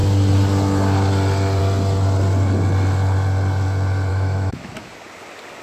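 Four-stroke outboard motor running steadily under way, with wind and water rushing past. It cuts off abruptly about four and a half seconds in, leaving small waves washing onto a pebble shore.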